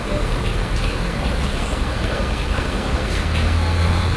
太麻里鄉溪蒲橋, Taitung County - Village Restaurant Area
Village Restaurant Area, traffic sound
Binaural recordings, Sony PCM D100+ Soundman OKM II